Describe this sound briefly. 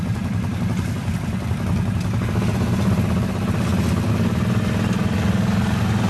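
Can-Am ATV engine running steadily at low throttle while the quad sits bogged in deep mud.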